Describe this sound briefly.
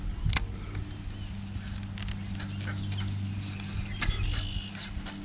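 A steady low hum under a few light knocks and clicks from fishing gear being handled in a plastic kayak, with faint bird chirps.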